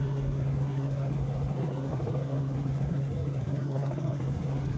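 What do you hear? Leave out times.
Steady drone of an aircraft in flight, heard on board: one constant engine tone over even airflow noise throughout.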